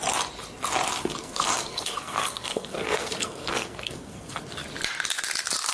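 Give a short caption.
Close-miked crunching and chewing of tortilla chips topped with salsa: many sharp bites and crunches in quick succession, with wetter chewing between them.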